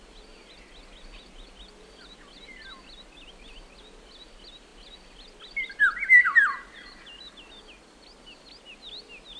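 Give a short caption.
An oriole singing loud, short, fluty whistled phrases.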